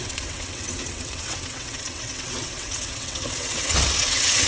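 Sliced onions and spices sizzling in mustard oil in a pot while a wooden spatula stirs and scrapes through them. The sizzle grows louder about four seconds in, as the onions are turned.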